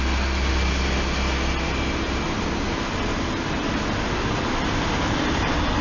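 Steady, loud rushing machine noise with a low hum that fades about two seconds in, and a few light clicks.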